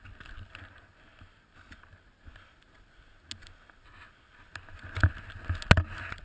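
Snowboard sliding and carving through powder snow, a rushing hiss of snow against the board, with wind buffeting the microphone at the start and then dropping away. A few sharp knocks and thumps come about four and a half and five and a half seconds in as snow sprays up around the board.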